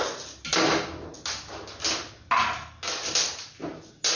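Heavy steel lifting chains of a workshop crane clanking and rattling as they are handled and swing loose: about eight irregular metallic knocks, each ringing briefly.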